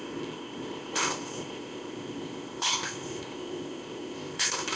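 A metal teaspoon clinking against the dishes while salt is spooned into a food processor's mixing bowl: two sharp single clinks about a second and a half apart, then a quicker cluster of light taps near the end.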